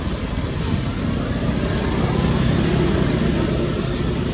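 Outdoor ambience: a steady low rumble, with a bird's short dipping-and-rising chirp repeating about every second and a half.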